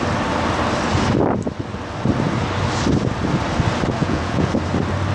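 Wind buffeting the microphone in irregular low thumps, with one stronger gust just under one and a half seconds in, over a steady hiss of distant city traffic.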